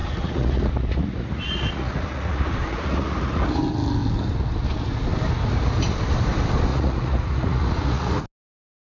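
Road traffic noise with vehicle engines, a dense low rumble, cutting off suddenly near the end.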